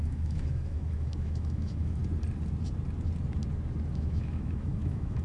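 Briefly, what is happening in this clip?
Vehicle engine and road noise heard from inside the cab while driving, a steady low rumble.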